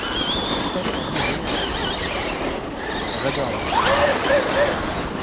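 Several battery-electric RC cars driven hard on dirt: their brushless motors whine, the pitch rising and falling as they accelerate and let off, with a rising whine near the start and another about three and a half seconds in, over the hiss of tyres on loose gravel.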